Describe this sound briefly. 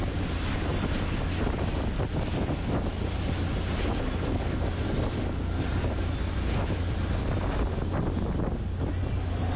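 Motorboat running under way: a steady low engine drone, with wind buffeting the microphone and water noise over it.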